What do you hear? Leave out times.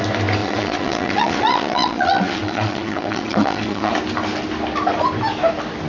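Four-and-a-half-week-old puppies whimpering and yipping in short, high cries that bend in pitch.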